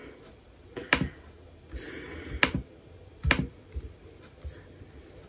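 About five or six sharp, fairly quiet clicks at uneven intervals from tapping on a computer.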